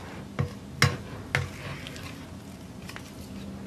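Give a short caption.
A spatula working sticky bread dough in a glass bowl, with scattered clicks and scrapes against the glass.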